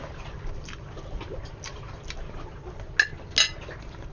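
A person eating: quiet chewing and handling of food on a plate, with two sharp clicks a little after three seconds in.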